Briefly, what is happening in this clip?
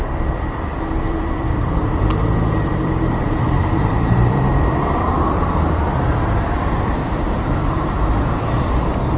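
Steady wind and road rumble on an action camera's microphone as a bicycle rides through city traffic.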